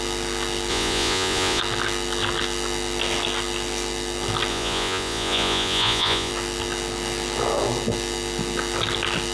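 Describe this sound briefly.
Steady low electrical mains hum in the recording.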